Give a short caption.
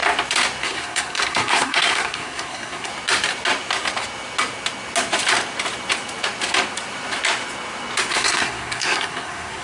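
Chocolate bark being snapped into pieces by hand on a metal baking tray: irregular sharp snaps of the set chocolate breaking and clicks of the pieces knocking on the tray, some in quick clusters.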